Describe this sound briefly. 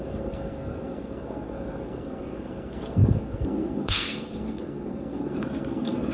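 Sharp, short snaps and clicks at irregular intervals, about seven in all, with softer handling thuds between them: a flat PVC sheet being cut with a cutter knife and snapped into small pieces on a cutting mat.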